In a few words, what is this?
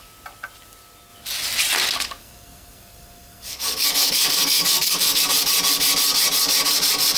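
sharpening stone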